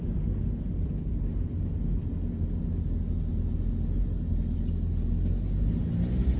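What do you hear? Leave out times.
1967 Ford Mustang's 200 cubic inch inline-six engine running at low speed, heard from inside the cabin, on its freshly rebuilt Holley 1940 one-barrel carburetor.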